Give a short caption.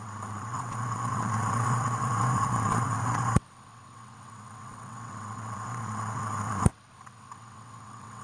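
Off-road vehicle engine pulling along a dirt track.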